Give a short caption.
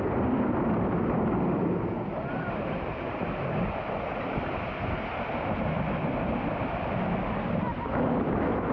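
Inflatable tube sliding fast down a long plastic-mat slide: a steady rushing rumble of the tube over the mats, mixed with wind on the microphone.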